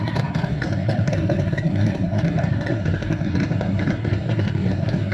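Cobra roadster's V8 engine idling, loud and steady.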